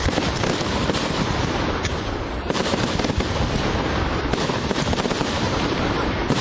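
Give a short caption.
Fireworks display: a rapid, unbroken barrage of launches and bursting shells with crackling, the bangs running into one another.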